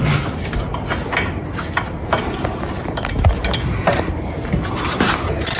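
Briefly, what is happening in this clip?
Hand ratchet or ratcheting driver clicking irregularly as the set screws holding a two-piece brake rotor to the wheel hub are run in, with small metal taps between turns.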